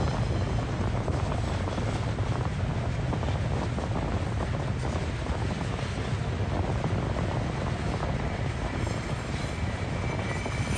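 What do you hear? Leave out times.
Container wagons of a diesel-hauled freight train rolling past, a steady low rumble with faint clatter of wheels on rail.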